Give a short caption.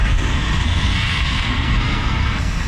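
Outdoor road noise: wind rumbling on the microphone with traffic.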